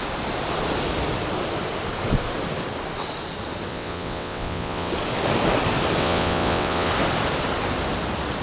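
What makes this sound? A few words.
ocean waves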